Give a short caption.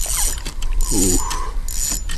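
A hooked smallmouth bass splashing at the water's surface beside the kayak as it is reeled in.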